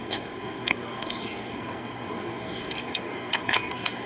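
Sharp plastic-and-metal clicks from a Colt Defender CO2 BB pistol being handled as its grip panel is fitted back over the CO2 cartridge. There are a few single clicks early, then a quick cluster of louder snaps in the last second.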